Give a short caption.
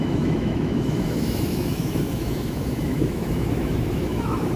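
LIRR M9 electric multiple-unit train pulling out and rolling away over the rails. A steady low rumble of wheels and motors runs throughout, with faint high whines and wheel squeal that glide in pitch.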